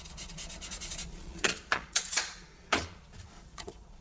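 Felt-tip marker scratching across the wooden wasteboard as a line is drawn, followed by a few sharp clicks and a knock.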